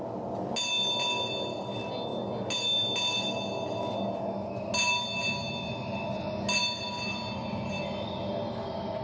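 A small bell struck four times, roughly every two seconds, each stroke ringing on with clear high overtones, over a steady low drone.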